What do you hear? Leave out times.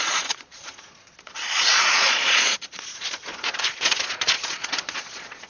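Freshly sharpened folding knife slicing through thin paper in about four long, hissing strokes with short pauses between. These are paper-cutting passes testing the edge's sharpness.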